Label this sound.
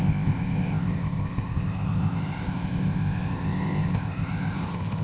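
motorcycle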